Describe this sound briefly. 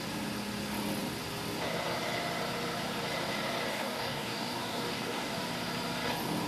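Small Enco benchtop milling machine running with its spindle at about 2,000 to 3,000 rpm.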